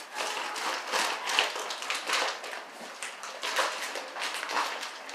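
Irregular taps, knocks and rustles of things being handled, coming quickly one after another.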